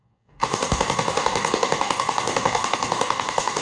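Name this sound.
gel blaster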